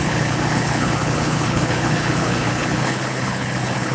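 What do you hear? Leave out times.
Wood-Mizer portable band sawmill running steadily, its engine driving the bandsaw blade through a cedar cant.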